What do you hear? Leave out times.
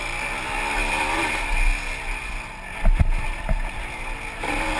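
Yamaha IT200 two-stroke single-cylinder dirt bike engine revving up and down again and again under riding load, with a few sharp knocks along the way.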